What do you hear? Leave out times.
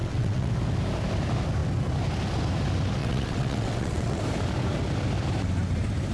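Motorcycle engines running, a steady low rumble with no pauses, with voices faintly in the background.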